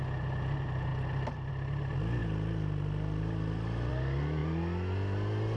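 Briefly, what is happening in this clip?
Yamaha FZ1's inline-four engine, breathing through a LeoVince GP-style aftermarket exhaust, idling steadily.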